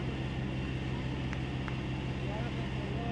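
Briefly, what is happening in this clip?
A steady low engine-like drone with a thin high whine over it, and faint shouting voices of onlookers.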